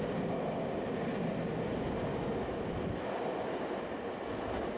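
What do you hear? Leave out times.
Tobu 50070-series electric train pulling out of an underground station and accelerating into the tunnel: a steady high motor whine.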